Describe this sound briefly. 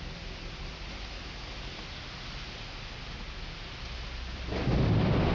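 Heavy tropical downpour hissing steadily.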